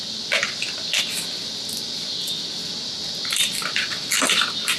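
A small cigar box being opened by hand, faint: two light clicks in the first second or so, then a cluster of soft crinkling and tapping handling noises near the end.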